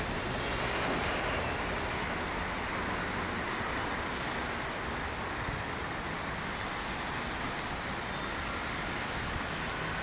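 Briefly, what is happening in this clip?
Steady city road traffic noise.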